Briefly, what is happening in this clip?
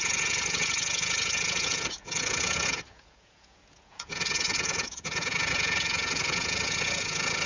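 Angle grinder grinding the steel head of an old hammer clamped in a vise: a loud grinding hiss over a motor whine whose pitch wavers as the disc is pressed on and eased off.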